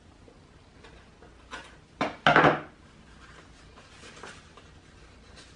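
Scissors trimming paper with a few light snips, then a short, loud clatter about two and a half seconds in as the scissors are put down on the wooden tabletop.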